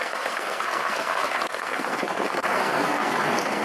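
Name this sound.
applause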